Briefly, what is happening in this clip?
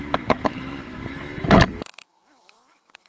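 A vehicle horn ends with a steep drop in pitch.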